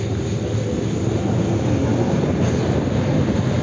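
Bus running along the road, its engine and road noise heard from inside the cabin with wind rushing in through the open side door; a steady, loud noise that swells a little in the middle.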